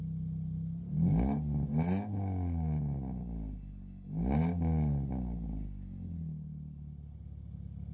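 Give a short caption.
Straight-piped Honda Accord LX exhaust on eBay headers idling and revved in place, over and over. Each rev is a quick blip that climbs and falls back to idle, often two close together, with stretches of steady idle between.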